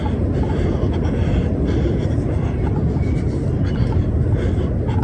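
Footsteps scuffing in soft, dry sand, a few faint scratchy steps, over a steady low rumble.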